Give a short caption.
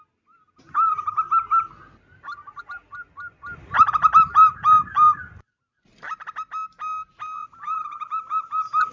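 Zebra dove (perkutut) cooing: phrases of rapid, short staccato notes, repeated again and again with brief pauses between phrases.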